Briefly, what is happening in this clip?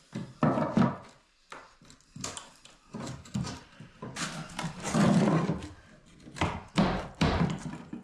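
Irregular wooden thuds and knocks as old floorboards are worked and pried loose.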